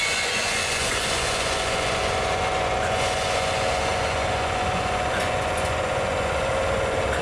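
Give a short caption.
ScotRail Class 320 electric multiple unit running in along the platform and slowing: scattered clicks and knocks from the wheels and track.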